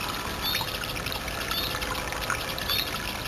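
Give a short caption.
Small woodland stream trickling over a rock lip into a shallow pool, a steady water sound.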